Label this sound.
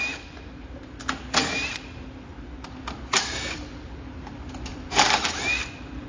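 impact driver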